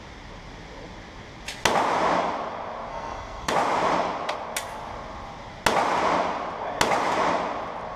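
Five shots from a 9mm Glock pistol at an uneven, unhurried pace, each followed by about a second of echo off the indoor range. A few fainter sharp cracks fall between them.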